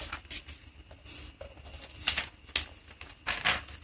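Sheets of paper rustling and crinkling as they are handled, in a series of short, faint crackles, the loudest a little past the middle.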